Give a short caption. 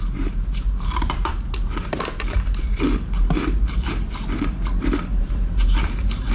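Crushed ice being bitten and chewed: a dense, continuous run of sharp, crisp crunches.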